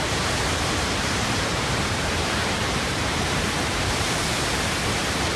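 Itiquira Falls, a high waterfall, rushing steadily.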